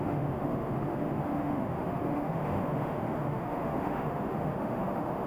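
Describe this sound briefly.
Steady noise from an Osaka Monorail train, an even rumble that stays level throughout.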